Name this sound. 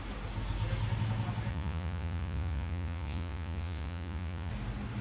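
rumble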